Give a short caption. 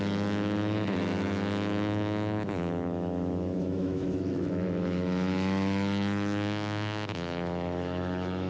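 Racing motorcycle engines at high revs, accelerating through a corner, passing one after another. The pitch climbs and drops sharply at each upshift, over and over.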